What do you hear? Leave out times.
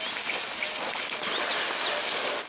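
Lion cubs tussling and chewing on impala scraps in grass, with occasional low growls and rustling.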